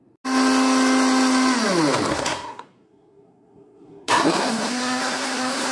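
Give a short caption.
Electric blender grinding mint leaves, sugar, lemon juice and ice into a paste in two short runs.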